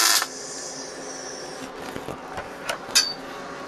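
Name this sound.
welder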